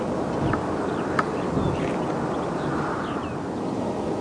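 Steady outdoor background noise with faint, short bird chirps. Two sharp clicks come about three-quarters of a second and one and a half seconds in.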